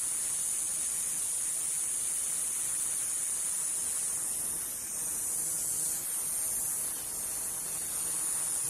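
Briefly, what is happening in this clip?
Male citrus cicada (Diceroprocta apache) singing with its tymbals.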